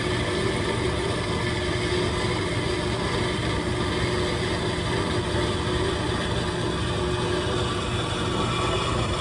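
Horizontal metal-cutting band saw running steadily, its electric motor humming while the blade cuts through a clamped metal tube under its own downfeed.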